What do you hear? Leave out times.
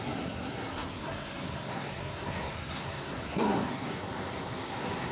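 Autorack freight cars rolling past, a steady rumble and hiss of steel wheels on rail, broken by two sharp knocks.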